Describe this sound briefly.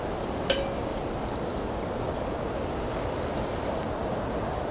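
Steady rushing outdoor ambience with a few faint, short high chirps and light clicks.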